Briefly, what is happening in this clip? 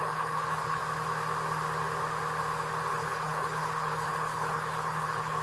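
Boat engine running steadily: an even, unchanging hum under a hiss of noise.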